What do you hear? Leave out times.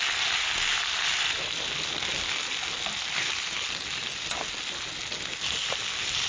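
Thick-cut bacon sizzling in hot olive oil in an iron frying pan.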